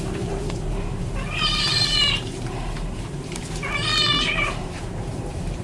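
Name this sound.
cat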